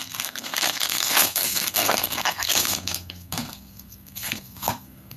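Foil booster pack wrapper being torn open and crinkled by hand, a dense crackle for about four seconds, then a few light ticks of handling as the cards come out.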